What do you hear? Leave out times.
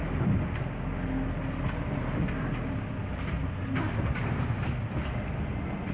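Vehicle engine running at low speed as it crawls over a rutted, muddy dirt track, heard from inside the cab, with frequent short knocks and rattles as it jolts over the bumps.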